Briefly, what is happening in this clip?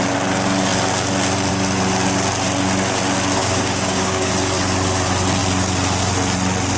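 Self-propelled Toro walk-behind lawn mower running steadily under its own power, its engine note unchanging as it cuts through grass and fallen leaves.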